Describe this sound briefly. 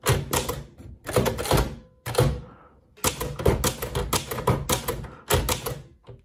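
Sears Chevron II typewriter being typed key by key for an alignment test, its typebars clacking against the platen as lowercase and shifted capital h alternate.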